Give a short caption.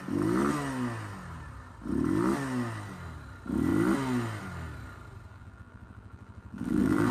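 Gilera VC 150's single-cylinder four-stroke engine idling.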